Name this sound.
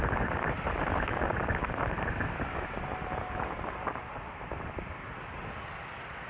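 wind noise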